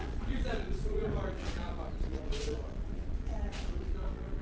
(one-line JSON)
{"title": "Reighton Nursery, Hunmanby Rd, Filey, United Kingdom - resident robin singing ...", "date": "2019-03-15 11:20:00", "description": "resident robin singing ... Reighton Nurseries ... the bird is resident and sings in the enclosed area by the tills ... it is not the only one ... lavalier mics clipped to bag ... it negotiates the sliding doors as well ... lots of background noise ... voices etc ...", "latitude": "54.16", "longitude": "-0.28", "altitude": "110", "timezone": "Europe/London"}